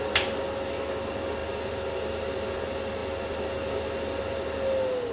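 Stahlwerk MIG MAG 200 Puls Pro inverter welder powering down after being switched off. Its cooling fan runs with a steady whine, with a sharp click about a third of a second in. Near the end the whine falls in pitch and the fan noise dies away.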